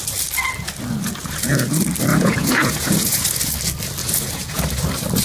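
Welsh Springer Doodle puppies play-fighting, with short yips, squeaks and little growls. The loudest is a sharp yelp a little over two and a half seconds in.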